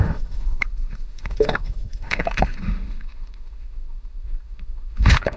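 Sea water sloshing and splashing around a camera as it dips in and out of the surface, with gurgling bursts. The biggest splash comes near the end.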